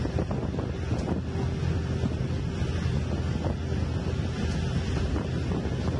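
Wind buffeting the microphone of a camera held out of a moving bus's window, over the steady low rumble of the bus running uphill and its road noise.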